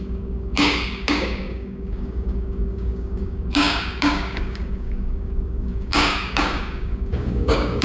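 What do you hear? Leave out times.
Click-type torque wrench breaking over at its set torque on cylinder-head bolts, one bolt after another.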